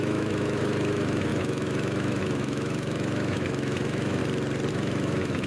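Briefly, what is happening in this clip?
Mountfield SP454 lawnmower's SV150 petrol engine running steadily at an even, fast speed.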